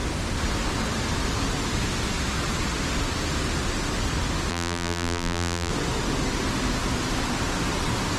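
Tad Yeung waterfall pouring into its pool: a loud, steady, unbroken rush of falling water.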